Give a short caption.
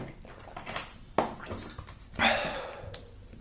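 Close-up mouth sounds of drinking water from a plastic bottle.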